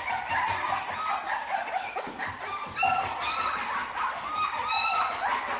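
American bully puppies whining and yipping in short, high cries as they jostle for a shared bowl of food, with bursts of cries about three seconds in and again about five seconds in.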